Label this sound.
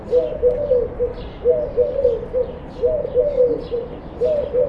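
dove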